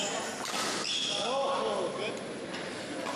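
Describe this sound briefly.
Badminton rally in a large hall.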